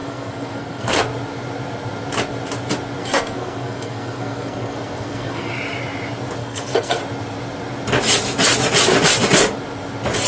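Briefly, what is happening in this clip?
Metalwork on the welded steel torsion-bar spring of an Eames chair. Scattered sharp metal knocks come first.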